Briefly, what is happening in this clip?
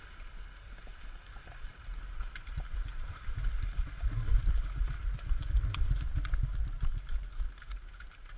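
Icelandic horse wading a shallow river, its legs splashing steadily through the water, with wind on the microphone. After about two-thirds.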